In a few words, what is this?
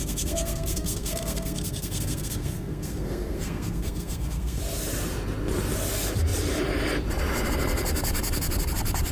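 pencil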